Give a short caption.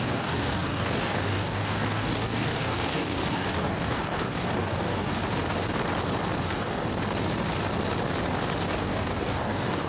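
Honda Transalp XL600V V-twin motorcycle engine running steadily while riding along a road.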